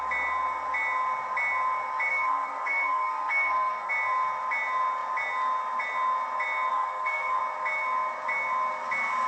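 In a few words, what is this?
model locomotive bell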